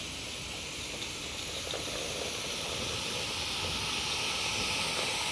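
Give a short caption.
Live-steam Roundhouse Fowler garden-railway locomotive.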